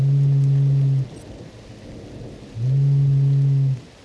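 Incoming phone call ringing: two long, low buzzing rings, each a little over a second, the second starting about three seconds in, over a steady background of rain.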